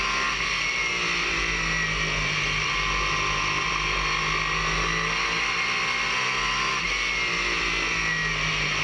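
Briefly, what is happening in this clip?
Race car engine heard from inside the cockpit at racing speed.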